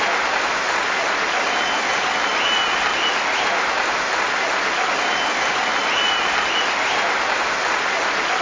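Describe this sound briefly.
Large audience applauding steadily and unbroken for a new world champion.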